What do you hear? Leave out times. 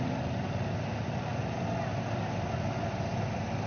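Small garden tractor engine running steadily at a garden-tractor pull.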